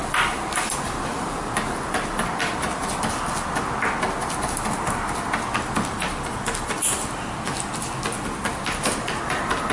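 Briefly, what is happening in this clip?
Kitchen handling sounds as raw boneless chicken thigh is prepared on a cutting board.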